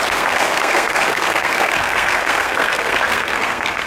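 Audience applauding: many hands clapping in a dense patter that dies down near the end.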